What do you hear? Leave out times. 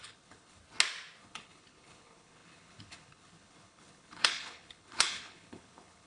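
A kitchen knife cutting a peeled mango on a chopping board: about half a dozen sharp knocks as the blade meets the board, spaced unevenly and several coming in pairs.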